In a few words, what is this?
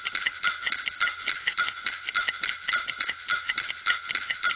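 ticking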